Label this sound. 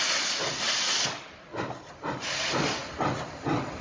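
steam locomotive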